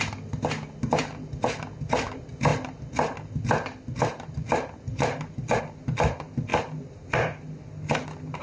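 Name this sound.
knife chopping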